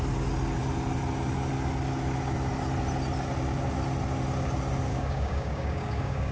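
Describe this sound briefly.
Diesel engine of a Scania crane truck running steadily, driving the hydraulics of its Fassi knuckle-boom crane while the crane lowers a boat.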